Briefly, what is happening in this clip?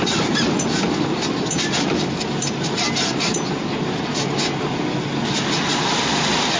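Isuzu NPR350 4WD truck driving on a rough dirt track.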